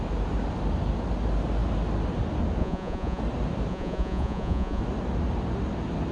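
Steady urban traffic rumble: an even wash of road noise, deep and unbroken, with no single vehicle or event standing out.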